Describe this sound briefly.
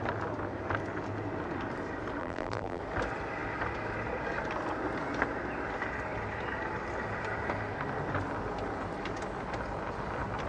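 LGB garden-scale model train running along its track, heard from on board: a steady motor-and-gear whir with wheels rolling on the rails.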